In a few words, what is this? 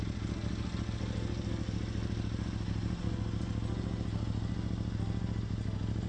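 motorcycle engine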